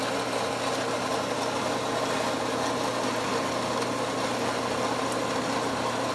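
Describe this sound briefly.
Dayton horizontal bandsaw running, its blade cutting through a clamped metal bar under flowing coolant: a steady, even machine sound with a constant low hum.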